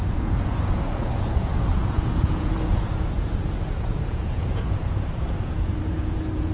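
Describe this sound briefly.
A low, steady rumble of town traffic and distant engines.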